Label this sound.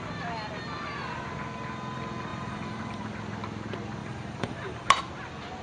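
softball bat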